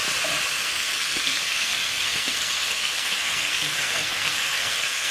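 Hot bacon fat sizzling in a skillet as freshly boiled spaghetti is tossed into it with tongs: a steady, even hiss.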